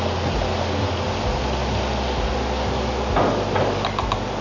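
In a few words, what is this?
stirring utensil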